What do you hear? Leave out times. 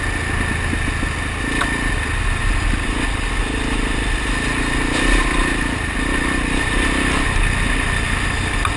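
Suzuki DR-Z400 dual-sport motorcycle's single-cylinder four-stroke engine running under way on a rough gravel track, its pitch shifting with the throttle. A few sharp clicks and knocks from the bike jolting over the surface are mixed in.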